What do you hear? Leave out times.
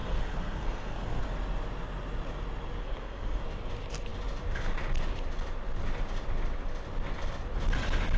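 Mercedes-Benz Citaro C2 city bus standing with its engine running.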